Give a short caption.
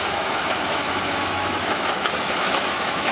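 Nordberg mobile rock crusher and Kobelco SK210 tracked excavator working together on demolition rubble: a loud, steady din of diesel engines and crushing machinery, with the excavator's engine swelling and easing as it works and a few sharp knocks of concrete rubble.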